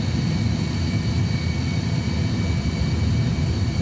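Airbus A320 flight simulator's engine and runway-roll sound during the takeoff run at takeoff thrust: a steady low rumble with a thin, steady high whine above it.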